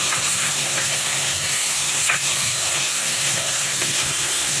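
Chopped onions and fresh ginger-garlic paste sizzling steadily in hot sesame oil as they are stirred with a wooden spatula, with a few light clicks.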